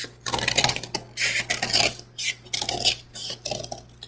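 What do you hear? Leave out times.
Scissors cutting through a paper plate.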